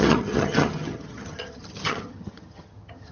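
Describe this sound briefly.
Soil pouring and sliding out of a tipped wheelbarrow onto a pile.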